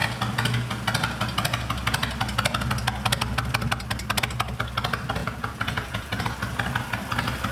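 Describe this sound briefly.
2004 Kawasaki Vulcan 1600 Mean Streak's liquid-cooled, fuel-injected V-twin idling through Vance & Hines aftermarket pipes.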